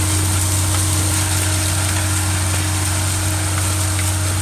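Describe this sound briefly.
Ford TW-35 tractor's turbo diesel engine running steadily under load, pulling a tandem disk harrow, over a steady hiss of the disk blades cutting through soil and cornstalks. The sound slowly fades as the tractor moves away.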